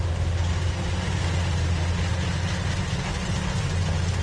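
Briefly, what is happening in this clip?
Rice combine harvester running steadily as it harvests: a continuous low engine hum with a faint steady whine above it.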